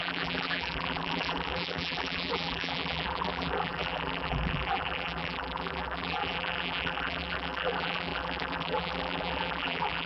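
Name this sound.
animal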